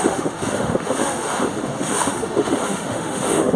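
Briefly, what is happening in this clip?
Wind buffeting the microphone of a mast-mounted camera on a small sailing dinghy, rising and falling in gusts, over the wash of choppy water.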